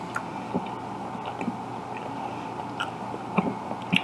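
Someone chewing a hot dog with the mouth close to the microphone: scattered soft, wet mouth clicks and smacks.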